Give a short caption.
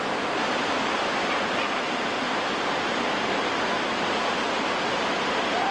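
Steady rush of a waterfall and its whitewater.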